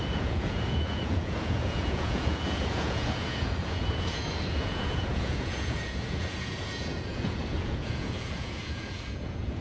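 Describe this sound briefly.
HO-scale model log train rolling by.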